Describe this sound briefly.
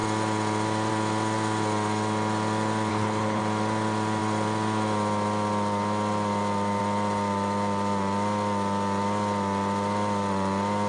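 Two-stroke handheld leaf blower engine running steadily at an even speed. It is fuelled with straight gasoline and no mix oil, so the engine is running without lubrication.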